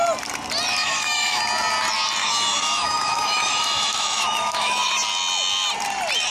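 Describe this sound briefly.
Roadside crowd cheering and shouting for racing cyclists as they ride past, many voices overlapping in long, sustained yells and whoops.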